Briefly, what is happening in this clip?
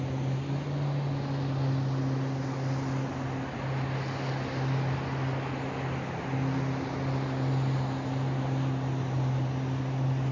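An engine running steadily.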